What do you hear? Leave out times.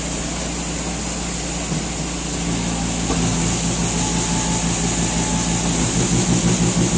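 ABJZ40C concrete mixer pump running under load while its drum turns and discharges concrete, a steady engine hum with a high hiss over it.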